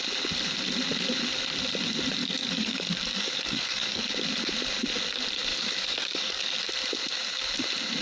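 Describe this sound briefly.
Underwater ambience recorded from the seabed: a steady hiss crackling with many small clicks.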